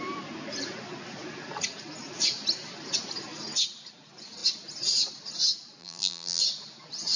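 Baby macaque giving a run of about a dozen short, high-pitched squeaks, coming faster in the second half.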